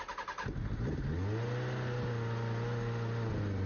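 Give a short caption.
Suzuki Bandit 1200's inline four-cylinder engine being turned over on its electric starter.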